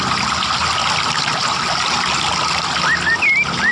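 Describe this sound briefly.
Steady trickle of running water, with clusters of brief high chirping calls several times.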